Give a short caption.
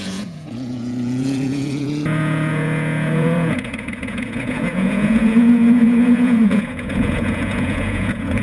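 Pro Buggy off-road race car engines revving hard, pitch climbing and dropping through gear changes as the buggies race past.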